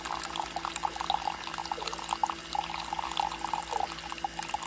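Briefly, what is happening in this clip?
A thin stream of brewed coffee pouring steadily from a coffee machine's spout into a mug, trickling and splashing as the mug fills, with a steady low hum underneath.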